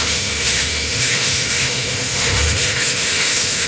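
Folded tissue paper rubbed back and forth over the surface of a cast iron dosa tawa, a continuous scratchy rubbing, as a thin coat of oil is wiped on to season it.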